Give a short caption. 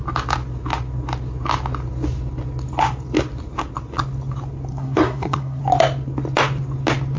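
Close-miked biting and chewing of hard slate pieces: many sharp, dry crunches in quick succession. A steady low hum runs underneath.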